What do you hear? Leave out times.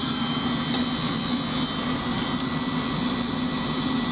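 Webasto diesel heater running steadily at half load: a continuous whir-and-roar of its combustion air fan and burner, with no change in pace.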